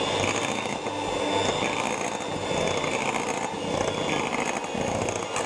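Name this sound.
hand mixer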